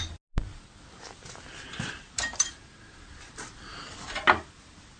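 Scattered metallic clicks and clinks of loose engine parts and tools being handled as the rocker arm shaft assembly comes off a Chevrolet 235 straight-six and is laid down, with a sharp click at the start.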